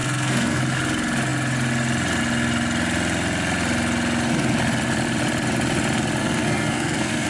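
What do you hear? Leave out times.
Single-cylinder diesel engines of two walk-behind hand tractors running steadily under load while pulling through a muddy paddy, their note shifting a little.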